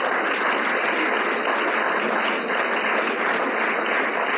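Audience applauding, a quiet, steady patter of many hands clapping.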